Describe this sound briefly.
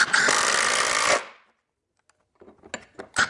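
Cordless impact driver hammering screws out of and into an aluminum post anchor: a string of short bursts first.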